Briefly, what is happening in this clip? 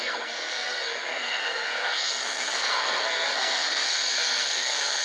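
Tecsun GR-138 shortwave radio's speaker hissing with static between stations. Thin heterodyne whistles glide down, hold, and rise again in pitch as the dial is tuned.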